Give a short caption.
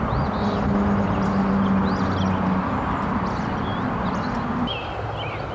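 Birds chirping over a steady outdoor background hiss.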